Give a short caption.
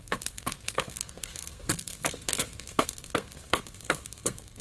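Open wood fire of dry twigs and branches crackling and popping.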